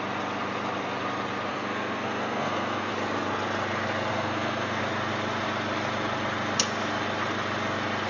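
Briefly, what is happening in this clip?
Lubro Scharmann FU 700 universal milling machine running with a steady mechanical hum.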